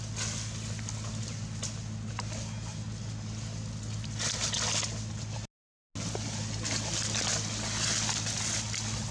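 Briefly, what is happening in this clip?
Dry leaves crunching and rustling in short bursts as long-tailed macaques move about in the leaf litter, over a steady low hum.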